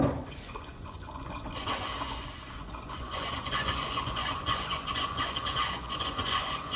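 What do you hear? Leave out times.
Lelit espresso machine's vibratory pump running with a steady hum while water rushes and hisses through it, pushing the descaling solution into the boiler.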